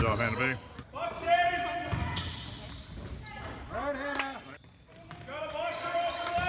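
Basketball game on a hardwood gym court: the ball bouncing, with high-pitched shouts and calls from players and spectators. A spectator calls "Good" at the very end.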